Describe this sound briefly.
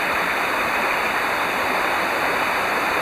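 Steady, even rushing noise with no separate sounds in it, at a constant level throughout.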